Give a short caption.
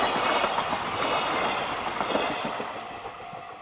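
Container freight train of flat wagons passing close by at speed, a loud, steady rush with wheels clacking over rail joints.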